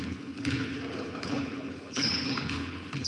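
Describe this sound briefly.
A basketball bouncing on a hardwood gym floor during play, each bounce echoing through the big hall, with brief high sneaker squeaks now and then and players' shouts mixed in.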